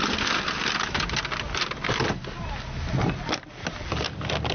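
Paper takeout bag crinkling and rustling in a quick run of sharp crackles as it is handled. A loud click about three and a half seconds in is followed by a low steady hum near the end.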